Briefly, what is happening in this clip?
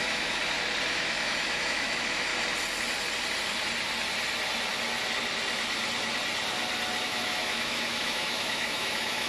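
Band sawmill ripping a beam of acacia hardwood: a steady motor hum and the continuous noise of the band-saw blade in the cut.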